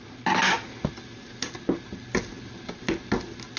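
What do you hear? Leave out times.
Scissors snipping and plastic shrink-wrap crinkling as the wrap is cut off a metal tin, in scattered clicks and short rustles.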